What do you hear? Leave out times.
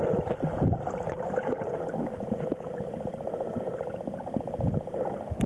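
Underwater sound picked up by a submerged camera.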